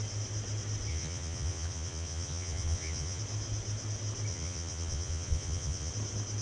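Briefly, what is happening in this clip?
Steady high-pitched chorus of insects.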